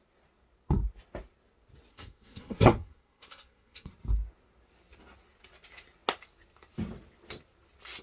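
Fixed-blade knives being handled and laid down on a mat: several quiet, irregularly spaced knocks and thumps with soft handling rustle between them.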